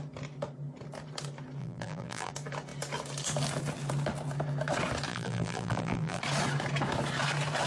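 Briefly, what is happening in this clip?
Cardboard blaster box of Panini Select basketball cards being opened and its foil card packs handled, a crinkling and crackling with a few sharp snaps. A steady low hum runs underneath.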